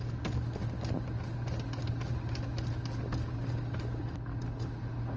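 Ratchet screwdriver with a Torx bit turning out screws from an oscilloscope's sheet-metal rear panel, giving scattered light clicks over a steady low hum.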